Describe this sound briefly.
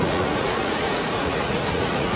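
Heavy water rushing steadily as floodwater pours from open dam spillway gates into the river below.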